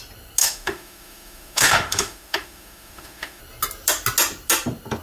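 Sharp, irregular metallic clicks and clinks from small transmission parts being handled and set down on the workbench, bunched about two seconds in and again near the end.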